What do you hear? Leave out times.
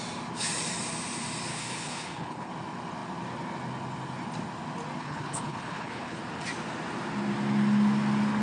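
Road traffic: cars passing one after another, their engine and tyre noise swelling and fading, with short hisses of air from a heavy vehicle's air brakes.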